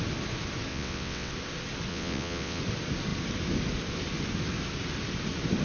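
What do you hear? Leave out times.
Thunder rumbling low after a lightning flash, swelling a couple of times over a steady hiss.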